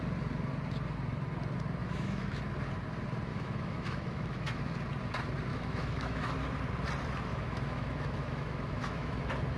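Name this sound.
truck engine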